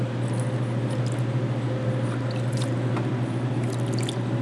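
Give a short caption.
Water sloshing and dripping as a plastic mesh tray of ball python eggs is lowered into a tub of dilute bleach solution and the eggs are submerged.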